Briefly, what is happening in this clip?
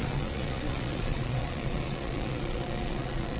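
Steady mechanical rumble and hum of bread-bakery machinery, the dough-sheeting rollers and a conveyor oven, with a constant high thin whine.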